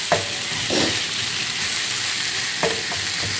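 Sliced bitter melon sizzling in a nonstick frying pan on low heat, stirred with a wooden spatula that scrapes and knocks against the pan about four times.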